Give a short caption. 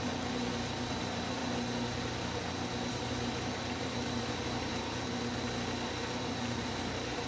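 Drill press running steadily while it drills into a wax crayon: an even motor hum with a thin high whine above it.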